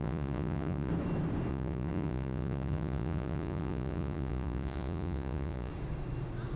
Walking in the underpass, Traffic Sound, Air conditioning noise
Central District, Taichung City, Taiwan